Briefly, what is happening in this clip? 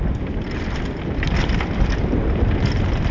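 Mountain bike riding fast down a dirt forest trail, heard from a helmet camera: a steady rush of wind and tyre rumble over dirt and leaves, broken by frequent rattles and knocks from the bike over bumps and roots.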